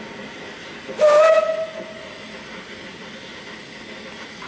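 Steam locomotive's whistle giving one short blast, about half a second long, about a second in, a clear pitched note with a hissing edge that trails off briefly. Steady background noise continues around it.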